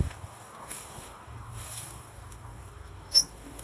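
A soft thump and faint handling clicks, then near the end a single brief, high-pitched metallic click or squeak as the lever handle of a locked metal door is tried.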